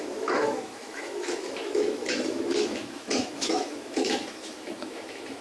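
Small plastic toy dishes and utensils clicking and knocking against a toy kitchen as a child handles them, a run of sharp taps that stops about four and a half seconds in.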